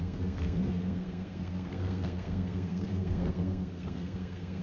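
Hornets swarming out of their paper nest to attack, their wings making a steady low buzzing hum.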